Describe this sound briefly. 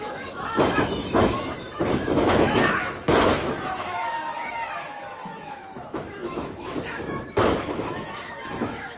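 Spectators chattering and calling out in a hall.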